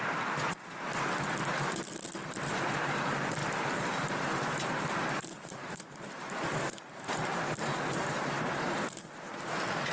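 Steady rushing wind and road noise from a fixed-gear bicycle being ridden, with scattered rattles and clicks, the loudest about one and a half seconds in. The rush drops out briefly a few times.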